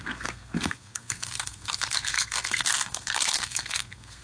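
Foil wrapper of a Panini Score football card pack crinkling and tearing as it is opened by hand, a dense crackle that is heaviest in the middle.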